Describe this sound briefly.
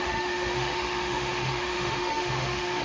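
Makita electric heat gun running steadily, its fan blowing with a constant whine, as it heats the final-drive housing around the swingarm bearing to free the bearing.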